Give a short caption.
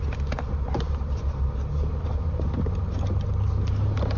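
Scattered light clicks and taps from handling a can of moist snuff and its lid while a pinch is taken and put in the lip.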